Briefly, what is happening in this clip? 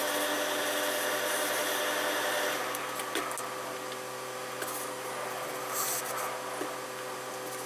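Tailor's pressing iron working over suit-trouser fabric.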